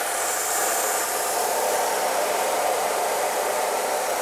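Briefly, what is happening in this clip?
DeWalt D28730 14-inch abrasive chop saw cutting through a WF 150 steel I-beam: a continuous grinding roar of the abrasive wheel on steel, the 2300-watt motor straining under heavy feed pressure but keeping running.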